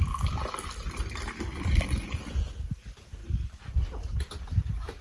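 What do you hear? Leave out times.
Tea poured in a thin stream from a teapot held high into small tea glasses.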